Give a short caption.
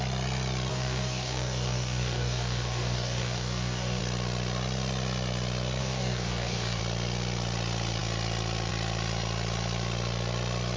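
Farmtrac 6055 tractor's diesel engine running loud and steady at high revs, under load as it drags a weighted harrow across sand.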